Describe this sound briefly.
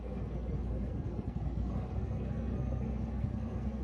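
A boat engine running steadily, heard from on board as a continuous low drone with a faint steady hum above it.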